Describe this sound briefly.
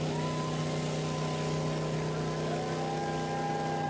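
Car engine idling steadily.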